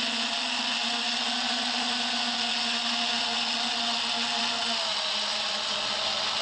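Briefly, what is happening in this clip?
FPV quadcopter's electric motors and propellers whining, the pitch rising and falling with throttle and swooping sharply a few times, over a steady high rushing hiss.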